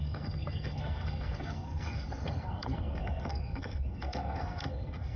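Scattered sharp clicks and light creaks of a plastic roof rail and its trim clips being pressed into the roof channel of a 2017 Chrysler Pacifica, over a steady low rumble.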